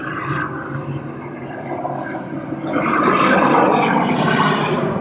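Firefighting floatplane's engine and propeller flying low overhead. The noise swells to its loudest about three and a half seconds in, then begins to ease off.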